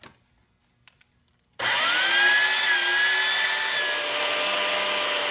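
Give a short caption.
A few light handling knocks.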